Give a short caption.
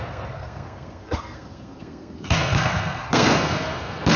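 Aerial fireworks shells bursting close by.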